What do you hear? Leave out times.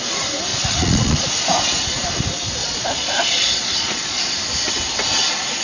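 Steam locomotive standing at the platform, venting steam with a steady high hiss.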